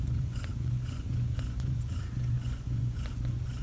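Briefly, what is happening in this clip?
Mother cat purring steadily while her newborn kittens nurse at her belly, a low, even rumble that pulses without a break.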